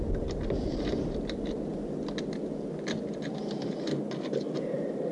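Small scattered clicks and rattles of wire terminals and fittings being handled on the posts of a deep-cycle battery, over a steady low background hiss. The sound cuts off suddenly near the end.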